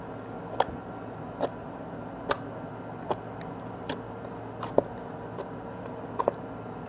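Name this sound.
slime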